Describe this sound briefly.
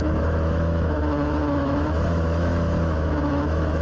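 Dirt-track race car's engine running hard at racing speed, heard loud from inside the cockpit, its pitch easing and picking up again a few times as it goes around the track.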